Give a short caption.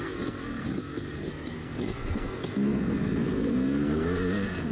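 Two-stroke dirt bike engine being ridden hard, its pitch climbing and dropping back again and again as the rider accelerates, shifts and backs off.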